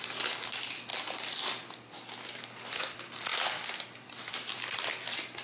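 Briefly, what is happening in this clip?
Brown kraft-paper wrapping crinkling and rustling as it is unfolded and pulled off a potted plant, in irregular crackles throughout.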